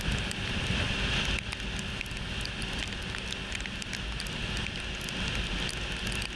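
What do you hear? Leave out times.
Sport motorcycle riding at road speed on a wet road: a constant rush of wind noise crackling on the camera microphone.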